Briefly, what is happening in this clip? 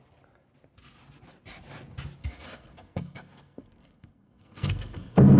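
Polystyrene packing insert being worked out of a cardboard shipping crate: faint scraping and rustling.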